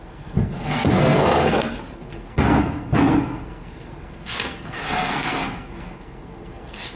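Unfinished pine chest of drawers being moved and handled: a long scraping slide of wood, two sharp wooden knocks, then a second, quieter slide.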